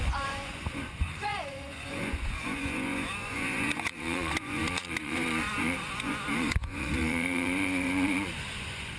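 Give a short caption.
Motocross dirt bike engine heard from the rider's helmet camera, repeatedly revving up and dropping as the rider shifts and works the throttle.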